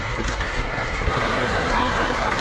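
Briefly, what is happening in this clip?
Electric mountain bike being ridden over a trail, heard from a chest-mounted camera: steady tyre rumble and wind on the microphone, with the frame and parts knocking over bumps. A thin high whine comes and goes several times.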